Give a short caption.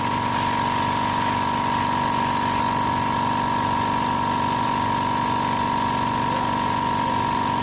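A small electric motor running steadily with a constant high-pitched hum that does not change.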